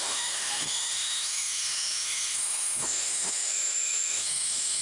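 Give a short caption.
Abrasive paper scrubbed by hand over a steel gun receiver tube.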